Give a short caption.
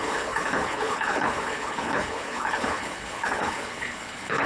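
Wooden spoon stirring sugared strawberries in a pot, with a few sharp knocks against the pot.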